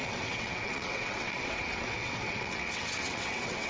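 Steady background ambience with a faint constant high-pitched tone, and a few soft clicks about three seconds in.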